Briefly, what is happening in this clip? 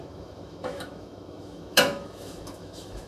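Scattered sharp clicks and knocks.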